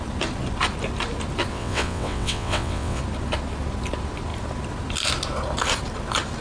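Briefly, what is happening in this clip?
Close-miked eating sounds: crisp crunching bites and chewing of raw lalapan greens and fried chicken with rice, eaten by hand, in a run of sharp crunches.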